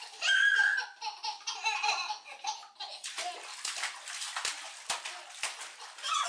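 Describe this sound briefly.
Young children laughing in a bathtub while a toddler slaps the bathwater with his hand, making repeated splashes.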